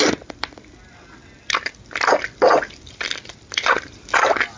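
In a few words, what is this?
squeeze bulb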